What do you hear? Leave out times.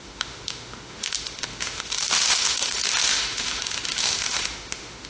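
Snack bar wrapper crinkling and crumpling in the hands: a few scattered crackles.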